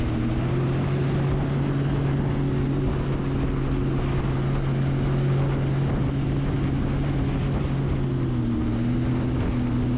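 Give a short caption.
Sea-Doo personal watercraft's engine running steadily at cruising speed, with water rushing off the hull and wind on the microphone.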